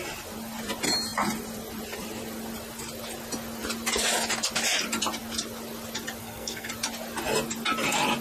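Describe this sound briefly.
Irregular small metal clicks, taps and brief scrapes as a stiff sliding cut-depth ruler on a steel sawmill end frame is loosened with a hand tool and slid along it, over a faint steady hum.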